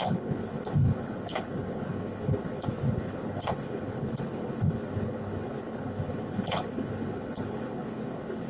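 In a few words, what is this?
computer mouse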